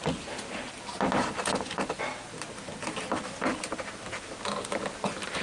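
Irregular small clicks and taps of wire being worked with the fingers into a pressure switch's plastic terminal block, the sharpest a little over half a second in.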